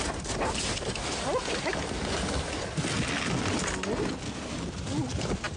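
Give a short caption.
A team of sled dogs in harness yelping and barking: many short yips whose pitch slides up and down, over a rustling noise.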